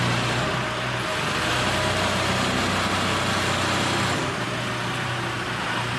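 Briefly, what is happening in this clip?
Gehl RS8-42 telehandler's four-cylinder John Deere diesel engine running, its note shifting up and down a few times.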